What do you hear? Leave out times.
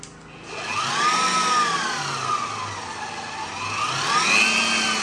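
Stand mixer beating cake batter: a few knocks of bowl and utensils.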